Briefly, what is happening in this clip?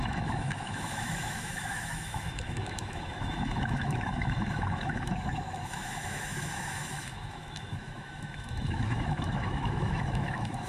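Scuba diver breathing through a regulator underwater: a hiss with each inhale.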